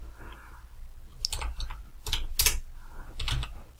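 Computer keyboard being typed on: a few faint, irregular keystrokes, most of them in the second half.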